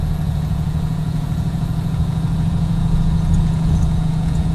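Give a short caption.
Cummins ISX12 diesel engine of a 2017 MCI D4500CT coach running, a steady low drone that swells and eases a few times.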